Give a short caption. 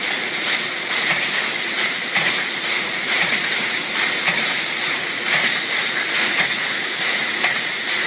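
A folder-gluer running steadily while gluing and plow-folding sheets into pocket folders: a constant mechanical hiss and whir from its belts and rollers, dotted with frequent light clicks.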